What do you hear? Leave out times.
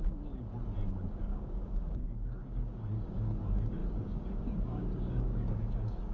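Inside a moving car's cabin: indistinct radio talk over a steady low rumble of engine and road noise.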